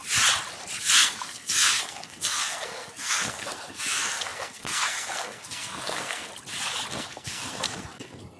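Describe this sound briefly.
A broom scrubbing the floor of a shallow concrete pool under water.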